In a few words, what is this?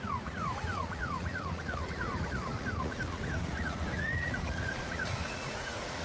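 siren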